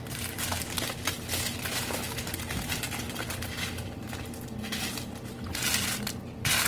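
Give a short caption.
Small plastic bags of diamond-painting drills being handled.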